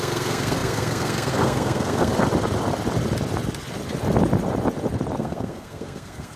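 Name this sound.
motorbike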